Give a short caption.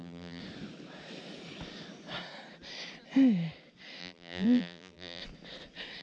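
Wooden sled sliding down packed snow.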